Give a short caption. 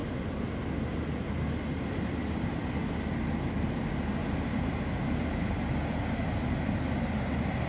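Cargo ship passing on the river.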